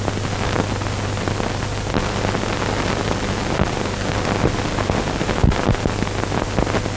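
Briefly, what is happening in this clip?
Steady hiss and a low mains-type hum with scattered sharp clicks and pops, the surface noise of an old film soundtrack.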